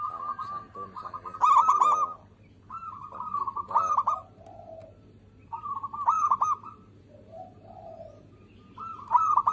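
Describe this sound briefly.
Zebra dove (perkutut) cooing.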